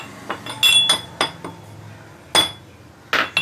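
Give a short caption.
Steel pestle pounding green cardamom seeds in a small steel mortar: about a dozen irregular, ringing metal clinks.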